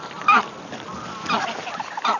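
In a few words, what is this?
goose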